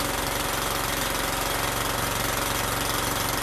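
Honda GX160 single-cylinder four-stroke generator engine running steadily under a load of about 500 watts, its exhaust routed through a GEET reactor.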